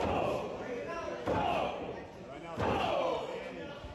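Three heavy thuds on a wrestling ring's mat, about a second and a half apart, booming and echoing in a large hall, each followed by shouting from the spectators.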